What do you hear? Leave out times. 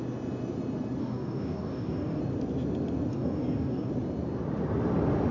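Jet aircraft engines running on the ramp, a steady whine with high whistling tones.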